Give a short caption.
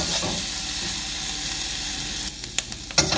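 Sliced onions sizzling in hot olive oil in a stainless steel wok, stirred with a metal spoon that clinks and scrapes against the pan at irregular intervals.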